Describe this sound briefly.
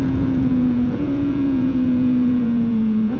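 2021 BMW S 1000 R's inline-four engine through its stock exhaust, heard from the rider's position. Its pitch climbs and falls again and again as the bike speeds up and slows.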